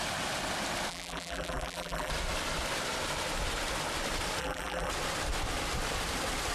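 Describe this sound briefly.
Steady rushing of a mountain stream and waterfall.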